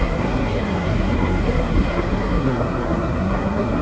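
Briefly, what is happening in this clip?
Road and engine noise inside a Mercedes-Benz car's cabin while driving along a street: a steady low rumble.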